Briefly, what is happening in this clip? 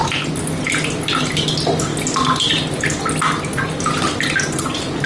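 Water pouring from a plastic watering can into potted houseplants, splashing and trickling onto soil and leaves.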